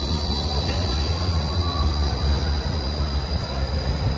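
Gold Coast G:link light-rail tram moving past on its rails, with a steady high-pitched wheel squeal over a low running rumble. A fainter whine falls slightly in pitch over the first couple of seconds.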